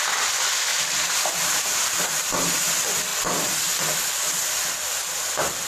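Chopped onions sizzling as they fry in hot oil in a kadai, stirred with a metal slotted spoon that scrapes and knocks against the pan a few times.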